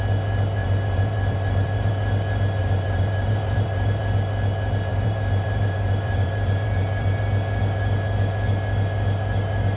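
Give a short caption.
Canadian National diesel locomotive idling after start-up: a steady low drone with an even, rhythmic pulse and a thin steady whine above it.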